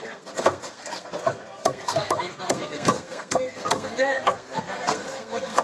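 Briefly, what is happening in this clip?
Climbing perch being scaled by hand against a boti blade.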